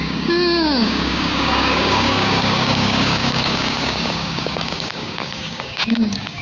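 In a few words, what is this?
person eating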